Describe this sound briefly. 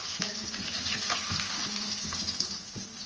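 Hot oil sizzling and crackling with many sharp pops as whole boiled eggs deep-fry in a steel karahi. A metal spatula and a wire skimmer clink and scrape against the pan as the eggs are turned and lifted out.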